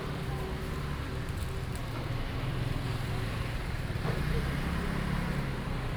Nanzhu Rd., Luzhu Dist. - Traditional market blocks
Walking in the traditional market, traffic sound, Traditional market blocks